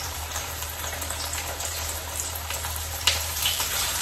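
Crumbed oysters sizzling and crackling in shallow hot oil in a frying pan as they are laid in one by one, with a sharp click about three seconds in.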